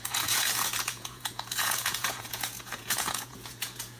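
Baseball card pack wrapper being torn open and crinkled by hand, a dense crackling for about three seconds, followed by quieter handling of the cards.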